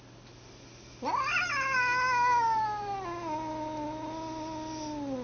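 A cat's long caterwaul starting about a second in: it rises sharply, then slides slowly down in pitch for about five seconds and sinks low near the end. It is a territorial threat call at a rival cat.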